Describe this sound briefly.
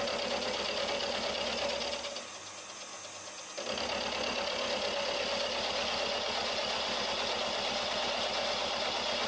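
End mill on a vertical milling machine cutting the face of a cast engine plate flat. The cutting noise comes in four long stretches, broken by short quieter pauses where the cut eases off between passes.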